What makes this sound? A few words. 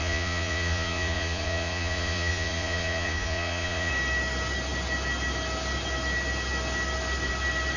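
jet turbine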